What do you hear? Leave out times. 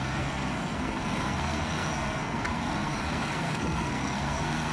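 Heavy earthmoving machine's diesel engine running steadily and loud, with no letup.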